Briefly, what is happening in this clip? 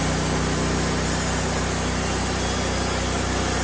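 Bandsaw sawmill's gas engine idling with an even low pulse and a few light clicks.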